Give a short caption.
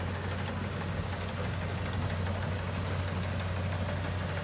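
Kubota DC-70 Plus rice combine harvester running steadily as it cuts and threshes, a diesel engine hum with machinery noise.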